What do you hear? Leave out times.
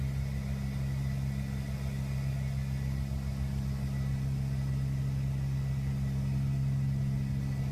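Cabin drone of an LC-130 Hercules ski plane's four turboprop engines and propellers heard from inside the cargo hold.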